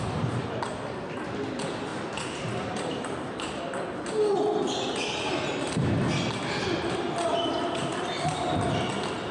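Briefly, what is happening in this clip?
Table tennis rallies: the ball clicking sharply off rubber bats and the table again and again, in a large echoing hall. Voices and play from other tables carry on underneath.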